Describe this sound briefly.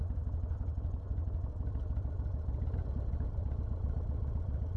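1997 Harley-Davidson Dyna Convertible's Evolution V-twin running steadily, a low, even rumble of rapid exhaust pulses.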